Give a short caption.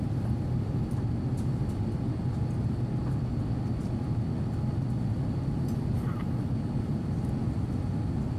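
Steady cabin noise of an Airbus A350-900 in flight: a low rumble from its Rolls-Royce Trent XWB engines and the airflow.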